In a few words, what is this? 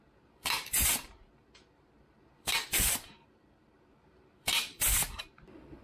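drill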